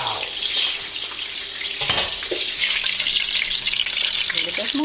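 Breaded pork schnitzel frying in hot oil in a pan: a steady sizzle with fine crackling, louder over the last couple of seconds. A single knock comes about two seconds in.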